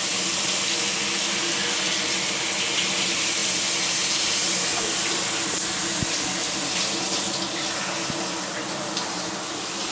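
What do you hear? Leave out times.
Shower spray running steadily and splashing into a bathtub and over a wet cat held under it. The hiss of the water softens briefly a few times.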